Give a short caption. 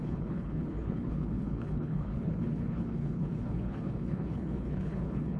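Steady low rumble of a car's engine and tyres on the road, heard from inside the moving car, with a few faint clicks.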